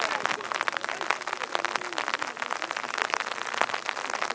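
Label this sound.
football training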